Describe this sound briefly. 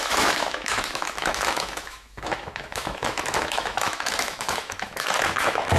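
Graphics card's silver anti-static plastic bag being unsealed and opened out by hand, crinkling and crackling in irregular bursts.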